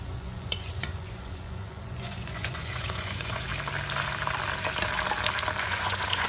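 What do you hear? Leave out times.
Minced garlic in hot oil sizzling gently in a wok.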